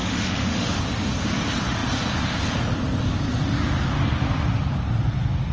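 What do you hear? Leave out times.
Twin jet engines of an Airbus A320-family airliner at full takeoff thrust during the takeoff roll: a loud, steady rumble.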